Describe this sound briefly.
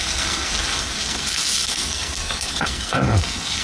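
Curry bubbling and sizzling faintly as it heats.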